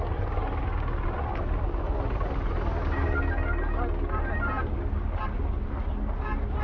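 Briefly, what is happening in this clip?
Steady low rumble of a helicopter overhead.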